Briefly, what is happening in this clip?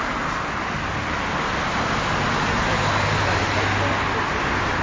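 Road traffic: a steady rush of passing cars' tyres and engines.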